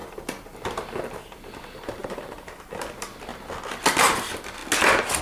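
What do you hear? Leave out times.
Cardboard and plastic packaging handled: a Pop! figure box sliding out of a cardboard sleeve and out of its clear plastic protector case, with rustling, scraping and small clicks.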